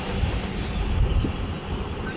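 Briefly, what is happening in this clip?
Small birds chirping.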